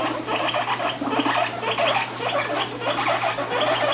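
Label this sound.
guinea pig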